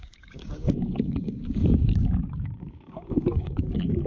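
Muffled, low sloshing and gurgling of water heard with the microphone submerged, stirred by goslings paddling beside it. Two loud stretches of rumbling water with a brief dip about three seconds in.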